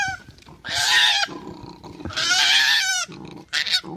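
Koala crying: about four loud, high-pitched, wavering squealing calls, with lower, rasping sounds between them.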